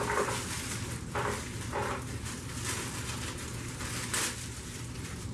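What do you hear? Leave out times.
Plastic packaging crinkling and crackling as a knife is worked out of its plastic sleeve and wrapping, in a string of irregular bursts.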